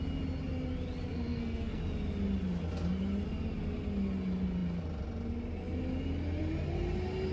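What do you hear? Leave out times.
Interior of an Alexander Dennis Enviro 200 MMC single-deck bus on the move, over a constant low road rumble.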